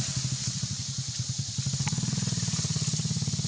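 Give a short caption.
An engine running steadily.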